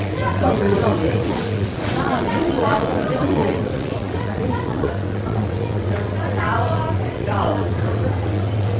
Rome, Marceto di Testacio - market at closing time
walking around a market. most stalls already closed. just a few grocers offering their products.